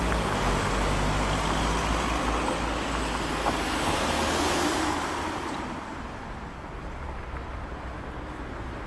Berlin Wall of Sound, bridge over Teltowkanal at traffic light 080909